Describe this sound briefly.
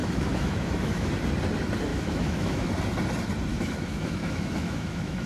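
Freight train cars rolling past at close range.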